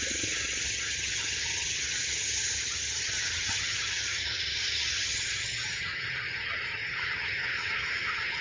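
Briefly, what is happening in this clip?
Small electric vacuum pump running steadily with a hiss, drawing vacuum on a capillary viscometer in a bitumen viscosity test.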